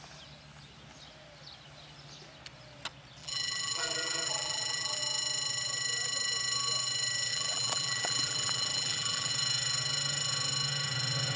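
The horn of an EMD class 060DS diesel locomotive sounds one long, steady blast. It starts abruptly about three seconds in and holds to the end, over a low engine rumble that grows as the train approaches.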